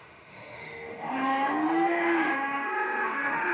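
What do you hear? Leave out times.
Cattle mooing: two long, loud moos.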